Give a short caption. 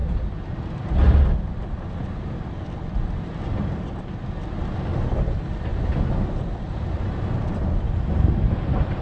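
4x4 vehicle driving along a rough dirt trail: a steady rumble of engine and running noise.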